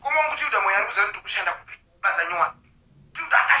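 A person talking in three short phrases with brief pauses between them.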